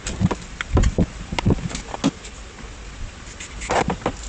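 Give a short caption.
Handling noise as a float switch's cable is threaded through its plastic counterweight: scattered light clicks and knocks at irregular intervals.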